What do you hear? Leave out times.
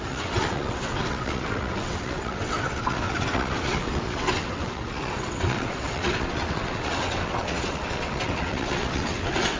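Container flat wagons of a freight train rolling past, their wheels clacking steadily over the rail joints.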